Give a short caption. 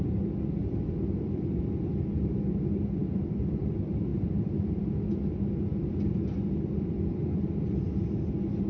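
Steady airliner cabin noise inside a Boeing 737 MAX 9 on the ground: a deep, even hum and rush of air with a faint steady whine above it.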